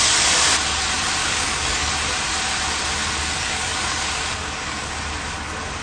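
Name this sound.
hiss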